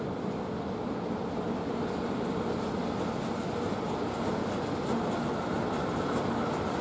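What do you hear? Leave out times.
Madrid Metro series 3000 train at the station.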